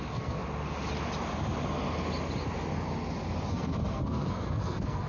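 Jet airliner climbing out after takeoff, its engines a steady distant rumble, with gusts of wind buffeting the microphone about three and a half to four and a half seconds in.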